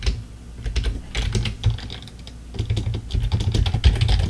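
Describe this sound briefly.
Computer keyboard typing in quick bursts of keystrokes with short pauses between them, faint.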